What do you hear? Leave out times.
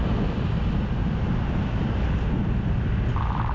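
Steady wind rushing over the microphone of a moving bike, over a constant bed of road and traffic noise.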